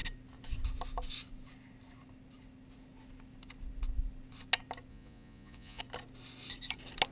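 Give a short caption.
Fingertips rubbing, scratching and tapping on the body of a Tascam DP-006 recorder close to its built-in microphones. There are scattered sharp clicks and soft rubbing.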